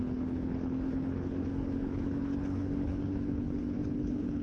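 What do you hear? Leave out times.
Briggs & Stratton LO206 single-cylinder four-stroke kart engine running at racing speed, heard on board. Its note rises along the straights and dips off the throttle several times, with wind and road noise underneath.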